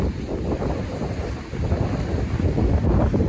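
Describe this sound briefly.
Wind buffeting the microphone in gusts, with rough surf washing against the seawall underneath.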